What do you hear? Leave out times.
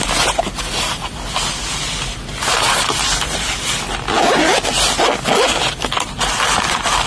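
Zipper of a fabric-covered hard carrying case being unzipped around the case in several short pulls, a faint rasping.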